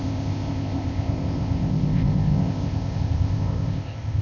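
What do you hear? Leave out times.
Caterpillar 345GC excavator's diesel engine running steadily as it digs and swings.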